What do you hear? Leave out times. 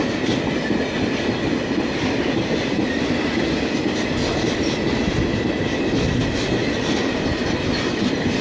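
Freight train of empty two-deck car-transporter wagons rolling steadily past at close range, its wheels running and clattering over the rails, with a faint steady high-pitched wheel squeal above the rumble.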